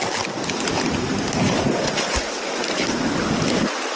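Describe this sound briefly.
Footsteps crunching and rustling through a thick layer of storm-stripped leaves and broken twigs: an irregular run of sharp crackles and snaps.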